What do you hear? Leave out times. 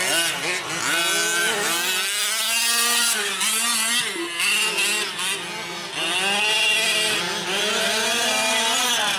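Small two-stroke engines of several 1/5-scale gas RC trucks racing, revving up and down over and over in overlapping rising and falling whines as the trucks accelerate and brake through the turns.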